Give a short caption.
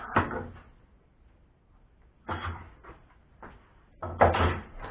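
Metal clunks and clatter from a heavy bench vise and steel tools being handled on a metal workbench.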